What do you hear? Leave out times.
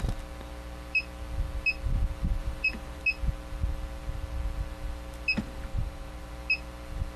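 Steady hum of a home-built 3D printer at rest after finishing a print, its fans and power supply still running.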